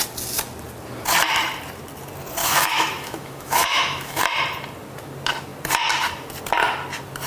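Knife slicing through peeled apples on a cutting board: each cut is a short crisp swish through the fruit ending in a sharp knock of the blade on the board, repeated at an uneven pace of about one a second.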